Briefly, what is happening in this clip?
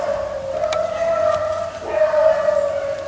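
A pack of beagles baying in a continuous, overlapping chorus as they run a rabbit's trail.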